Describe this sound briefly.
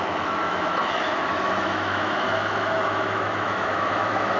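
Heavy construction machinery, excavators and a wheel loader, running steadily.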